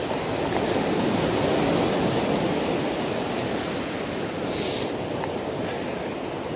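Sea surf washing steadily on a beach, swelling gently and easing back, with one short high hiss about four and a half seconds in.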